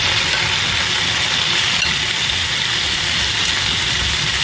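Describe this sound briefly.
Marinated beef bulgogi sizzling in an oiled frying pan.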